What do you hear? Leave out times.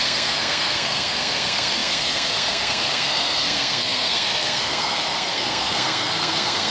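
Steady rushing hiss of tyres on a wet road in passing traffic.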